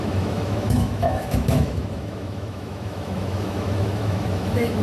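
Two sharp metal clanks about a second apart, from a steel pot lid being handled over a karahi on the stove, over a steady low hum.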